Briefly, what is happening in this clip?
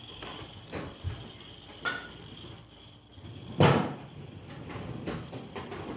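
Hobby servos of a geared pan-and-tilt antenna tracker moving in short, irregular bursts, with a faint steady high whine underneath.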